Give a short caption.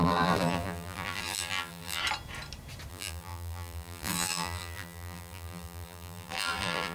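Metal clanking and ratcheting from a portable band sawmill's hand-set log clamps and dogs as the log is secured, with no engine running.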